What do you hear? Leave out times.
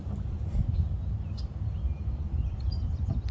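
Wind rumbling on the microphone, with a few short, high bird chirps scattered through.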